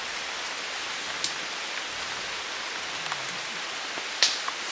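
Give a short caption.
Steady rain falling on dense rainforest foliage, an even hiss with a few sharp ticks.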